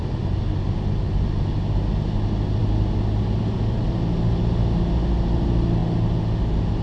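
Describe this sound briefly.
Cessna 172SP's four-cylinder Lycoming engine and propeller droning steadily, heard from inside the cockpit on final approach.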